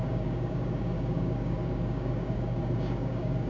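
Steady room tone: a low electrical hum with an even hiss, with a faint short sound about two and a half seconds in.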